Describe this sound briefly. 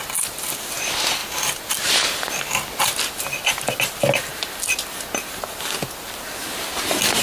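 A hatchet shaving and splitting dry kindling sticks, with scattered knocks and scrapes of wood being laid in a metal fire pit.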